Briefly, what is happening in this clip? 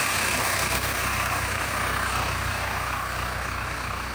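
JCB 3DX backhoe loader's diesel engine idling just after starting.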